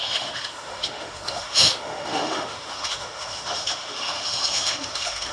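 Seawater sloshing and splashing against the hull of a small wooden outrigger boat, with one sharp knock about two seconds in.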